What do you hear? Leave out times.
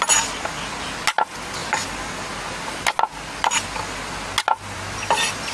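Cleaver chopping garlic cloves on a thick round wooden chopping board.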